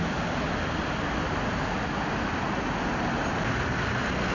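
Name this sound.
road traffic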